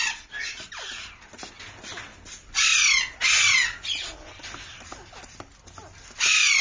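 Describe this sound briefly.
Alexandrine parakeets giving loud, harsh screeches, each sweeping down in pitch, in three bouts.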